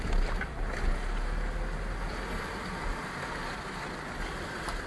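Car driving across a level crossing, heard from inside the cabin: a steady low road rumble, with two thumps in the first second or so as the tyres go over the rails.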